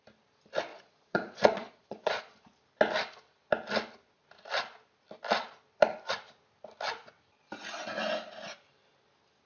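Cleaver chopping soaked wood ear mushrooms on a wooden cutting board: a dozen or so sharp chops, roughly two a second and unevenly spaced, followed about seven and a half seconds in by a second-long scrape across the board.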